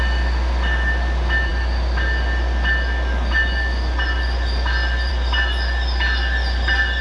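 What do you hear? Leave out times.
Caltrain diesel train at the station.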